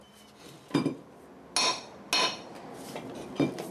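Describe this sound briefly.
Hammer blows on a steel socket used as a drift against a 1985 Chevy K10 front brake rotor, driving the hub out of the rotor.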